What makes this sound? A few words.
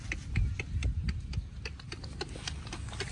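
clicks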